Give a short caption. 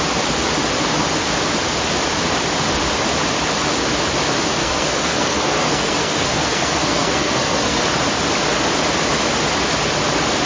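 Water of a mountain valley stream flowing in a steady, unbroken rush.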